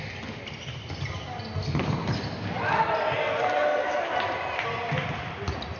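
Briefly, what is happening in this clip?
Futsal ball being kicked and bouncing on a sports-hall floor, with repeated sharp knocks, under players' and coaches' shouts echoing in a large indoor hall.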